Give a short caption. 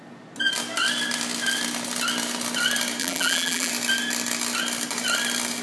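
Electric arc welding.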